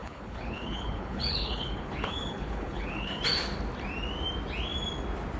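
A bird chirping repeatedly: short calls that rise in pitch and then hold, about one every two-thirds of a second. A sharp click comes about halfway through, over a low steady hum.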